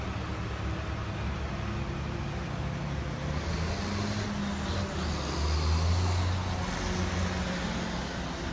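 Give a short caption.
Diesel engines of passing tractors running.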